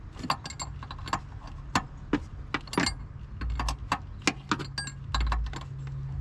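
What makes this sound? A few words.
wrench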